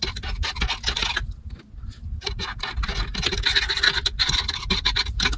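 A small tool scratching and scraping inside a BCM AR-15 upper receiver in rapid short strokes as grease is spread over its inside walls. The strokes come in two spells, the second longer.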